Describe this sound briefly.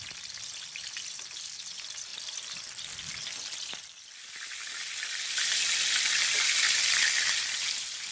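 Battered stuffed tofu deep-frying in hot oil in a pan, a dense crackling sizzle.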